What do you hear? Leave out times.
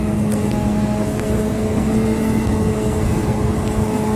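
Bucket truck's engine running steadily, a low, even drone with several held tones and no change in speed.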